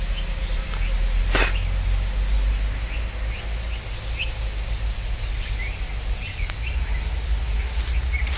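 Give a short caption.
Outdoor ambience.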